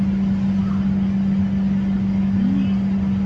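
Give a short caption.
A steady low hum on one unchanging tone, over a faint rumble.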